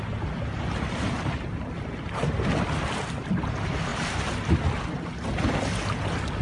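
Wind gusting on the microphone over the wash of choppy sea water.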